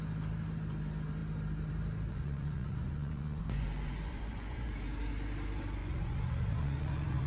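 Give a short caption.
Heavy diesel engine of a bulldozer running.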